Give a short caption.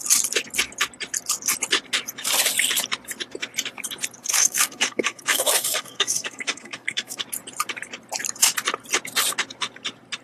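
Lay's Texas BBQ potato chips being crunched and chewed close to the microphone.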